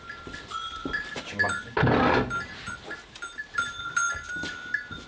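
One short, loud call from a farm animal about two seconds in, over a bell hanging from a cow's collar clinking on and off as the animals move.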